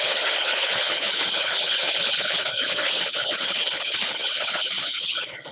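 Taro (arbi) frying in oil in a pan, sizzling with a steady high hiss that slowly fades as ingredients are tipped in, then drops abruptly to a low hush almost five and a half seconds in.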